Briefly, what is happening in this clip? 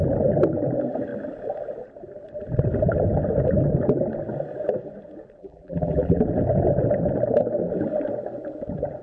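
Scuba regulator exhaust bubbles heard underwater.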